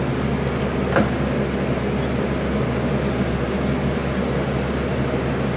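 Steady low hum and hiss of room tone, with a faint click about a second in.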